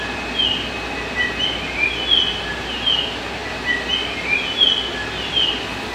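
Short, high bird chirps repeating about twice a second, some sliding down and some up in pitch, over a steady low background hum.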